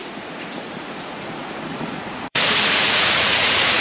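Rushing water of a waterfall, a steady even rush. About two-thirds of the way through it cuts off abruptly and comes back much louder and fuller, heard close to falls that are running high.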